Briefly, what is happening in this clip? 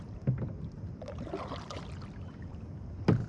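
Fishing kayak sitting on calm water: low water and hull noise with a few sharp knocks against the hull.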